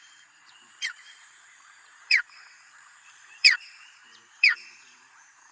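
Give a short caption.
Striated heron calling.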